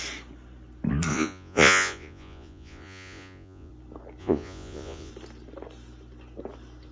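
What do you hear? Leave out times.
A man gulping milk from a gallon jug, with faint swallowing ticks.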